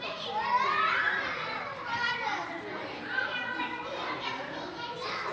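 Children's voices calling out and chattering while they play, high-pitched with cries that rise and fall in pitch.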